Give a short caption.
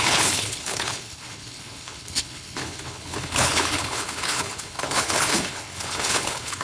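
Plastic and foil instant-noodle packaging crinkling in irregular bursts as the packet is handled and its seasoning sachets are taken out.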